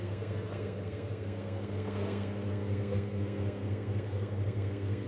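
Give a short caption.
Tap water running into a sink while a cloth is rinsed and wrung.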